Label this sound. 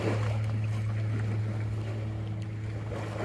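waves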